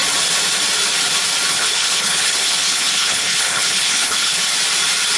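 A180 corn mill with 180 mm grinding plates cracking dry corn kernels at full feed: a loud, steady rushing hiss of grain being ground, rising suddenly at the start as the feed gate is opened wide.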